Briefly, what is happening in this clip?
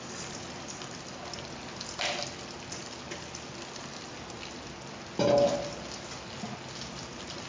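Washed rice sizzling as it sautés in a steel pot with browned sausage and a little bacon fat: a steady frying hiss.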